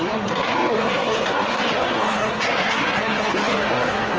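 Ice hockey game in play: skates scraping the ice and sticks and puck clacking in several sharp knocks, with scattered shouts over a steady low hum in the rink.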